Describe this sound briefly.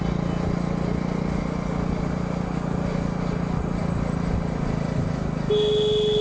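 Motor vehicle driving along a road, a steady engine hum with road and wind noise.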